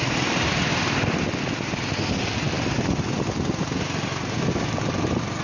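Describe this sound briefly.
Motorcycle engines running steadily at riding speed, mixed with wind and road noise.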